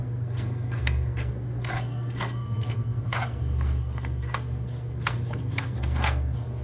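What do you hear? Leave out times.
A small plastic stick scraping and clicking irregularly along the aluminium fins of a portable air conditioner's dust-clogged coil, prying off thick mats of dust. A steady low hum runs underneath.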